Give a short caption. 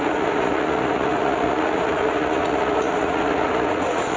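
A large metal-spinning lathe turns a big sheet-metal dish while long hand-levered spinning tools press and rub against the spinning blank.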